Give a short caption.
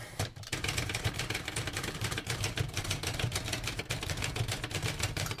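Remington Rand Model 1 noiseless manual typewriter.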